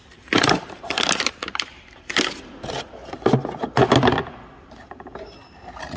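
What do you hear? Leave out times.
Plastic packaging crinkling in the hand and a cardboard box being handled and set down.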